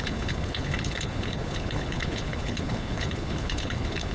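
Underwater ambience picked up by a submerged camera: a steady low rush with irregular sharp crackling clicks, several a second.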